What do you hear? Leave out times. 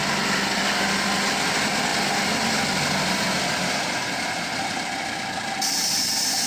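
Diesel engine of a SYZG wheel loader running under load as the machine drives and works its bucket.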